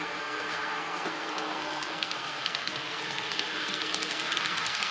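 Sound decoder in an N gauge Class 251 "Blue Pullman" model playing the diesel unit's running sound through the model's tiny onboard speaker, growing steadily louder as the train approaches. Rapid rail-joint clicking sets in about one and a half seconds in.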